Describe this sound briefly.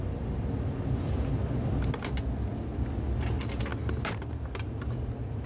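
Scattered short plastic clicks and taps, about a dozen, irregularly spaced, from handling the phone equipment and the camera and reaching for the answering machine's buttons, over a steady low hum.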